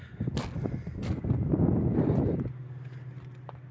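Hitachi ZW310 wheel loader's diesel engine idling with a steady low hum. From about half a second in until nearly three seconds, a loud rough rustling noise with a few sharp clicks covers it, then the idle carries on alone.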